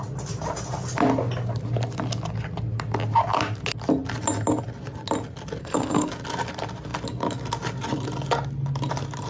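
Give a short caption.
Candy restocking sounds: plastic candy packaging crinkling and candies clattering into glass jars.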